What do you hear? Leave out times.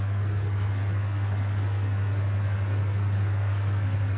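Panasonic FV-25TGU2 10-inch six-blade ceiling exhaust fan running at full speed: a steady, strong low motor hum under the even rush of air through the blades and grille.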